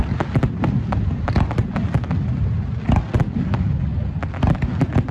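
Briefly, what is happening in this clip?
Aerial fireworks display: shells bursting overhead in a rapid, irregular string of bangs and crackling pops, over a continuous low rumble.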